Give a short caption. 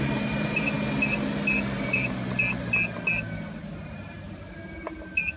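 Handheld controller for a Webasto diesel heater beeping with each button press: a quick run of about seven short beeps.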